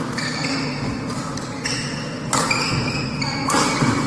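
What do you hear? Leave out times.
Indoor sports hall between badminton points: sports shoes squeaking on the court floor and a few scattered sharp knocks, with the hall's echo behind them.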